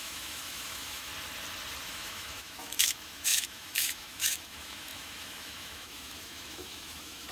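Vegetable stir fry sizzling steadily in a frying pan on a camp stove. About two and a half to four and a half seconds in, a seasoning grinder over the pan gives four short quick strokes. The sizzle drops off abruptly near the end.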